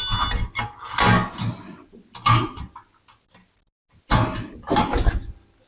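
Sheet-metal chassis and circuit board of a Behringer Xenyx Q802USB mixer being handled during reassembly: a metallic ring dies away at the start, then a knock about a second in, another a second or so later, and a cluster of clunks near the end.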